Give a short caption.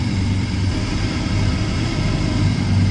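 Steady engine drone heard inside a moving car's cabin: a low throbbing note at a fairly constant pitch with no clear revving.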